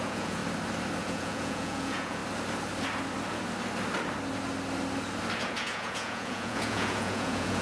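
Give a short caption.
Menck M154 cable crane's diesel engine running steadily under load while its clamshell grab works, with irregular knocks and clatter of broken masonry and rubble.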